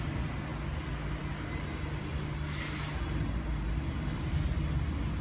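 Steady low engine-like rumble with two short hissing swooshes, one about two and a half seconds in and one near the end.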